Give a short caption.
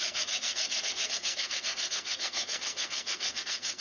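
Sandpaper rubbed by hand in quick, steady back-and-forth strokes over the rusted sheet-metal top of an electrical box.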